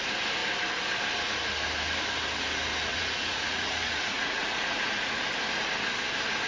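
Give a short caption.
Home-built band sawmill running, its blade sawing lengthwise through a teak beam: a steady mechanical whine and rasp with a few held tones over dense noise.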